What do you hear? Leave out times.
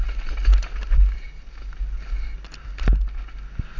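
Wind rumble on a helmet camera's microphone as a mountain bike speeds down a dirt trail, with frequent knocks and rattles from the bike over the rough ground.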